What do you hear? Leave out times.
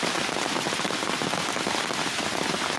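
Heavy rain falling steadily, a dense hiss of countless drops striking the ground, each heard as a fine tick.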